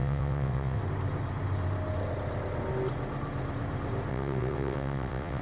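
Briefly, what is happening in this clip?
City bus engine running, a steady low drone.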